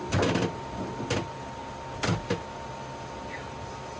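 Several separate knocks and clunks as the round inspection cap on a boat's freshwater tank is handled and taken off, the first and third loudest, about a second apart.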